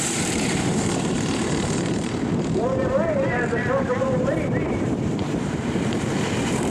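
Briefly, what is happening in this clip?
Racing kart engines running hard, their pitch repeatedly dipping and rising again as the karts go round the track.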